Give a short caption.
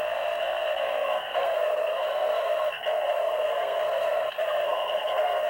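Harsh noise recording from a home-made cassette demo.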